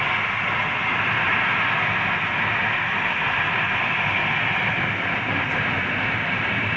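Jet engines of a twin-engine wide-body airliner on final approach with landing gear down, a steady rushing drone.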